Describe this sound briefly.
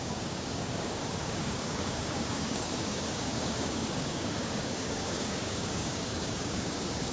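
Steady outdoor background hiss.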